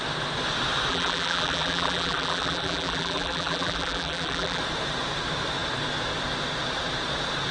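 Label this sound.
glider airflow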